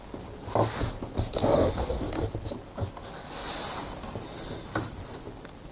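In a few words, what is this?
handling noise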